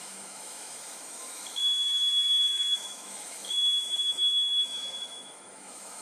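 Max-speed warning buzzer on a homemade Arduino self-balancing scooter, sounding a steady high tone twice, the first about a second long and the second about two seconds: the scooter has reached its set speed limit.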